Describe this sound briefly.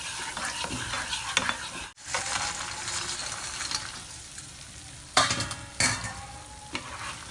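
Sauce sizzling in a nonstick frying pan while a wooden spatula stirs and scrapes it, with many sharp clicks of the spatula against the pan; later, cubes of fried tofu are tossed in the hot sauce.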